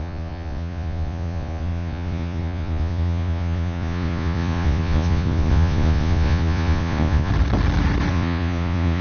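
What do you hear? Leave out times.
Car driving on a wet road, heard from inside the cabin: steady engine and tyre noise.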